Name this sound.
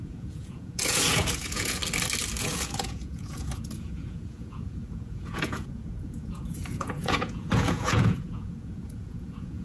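wrapping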